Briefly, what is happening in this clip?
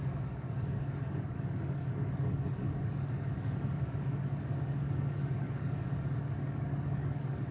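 Car cruising at highway speed, heard from inside the cabin: a steady low engine drone mixed with tyre and road noise.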